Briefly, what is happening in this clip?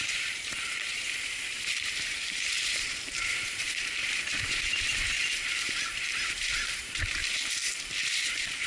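Mountain bike rolling over a trail covered in dry fallen leaves.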